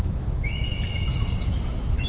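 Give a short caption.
Bald eagles chortling.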